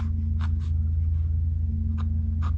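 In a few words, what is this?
drawing strokes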